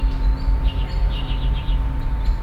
Huangxing Park, Shanghai - in the park
Birdsong, Aircraft flying through, Distant ship whistles, Binaural recording, Zoom H6+ Soundman OKM II ( SoundMap20131122- 2 )